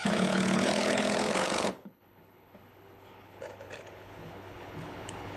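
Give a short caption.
Cordless impact driver driving screws into wood framing.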